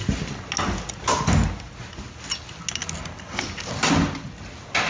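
Light metal clicks and clinks of two wrenches working the tappet adjusting screw and lock nut on a Willys 6-226 Super Hurricane flathead six, loosening the adjuster to widen an exhaust valve clearance that is too tight.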